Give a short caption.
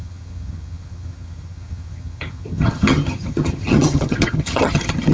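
Light clicks, taps and rustles of hand tools, wire and a small wire-mesh strainer being handled on a workbench while soldering, over a steady low hum.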